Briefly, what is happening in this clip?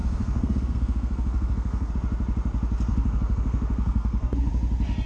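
Honda XR650L's single-cylinder four-stroke engine running steadily under way, its exhaust pulses an even throb.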